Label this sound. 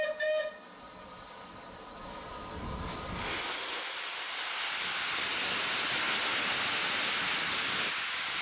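steam locomotive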